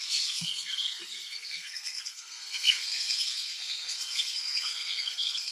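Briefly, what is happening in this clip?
A dense chorus of many birds chirping and calling together.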